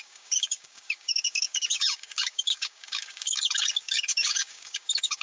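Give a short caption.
A dense, irregular run of rapid high-pitched squeaks and clicks with nothing low in it, the room's own sound played back at timelapse speed.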